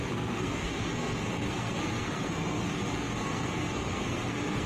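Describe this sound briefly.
Two-colour UV-curing screen printing machine running: a steady mechanical hum and hiss.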